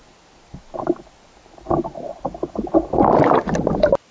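Sea water slapping and gurgling against a camera held at the surface in small irregular splashes, then a louder rush of splashing about three seconds in as the camera dips underwater. The sound cuts off suddenly just before the end.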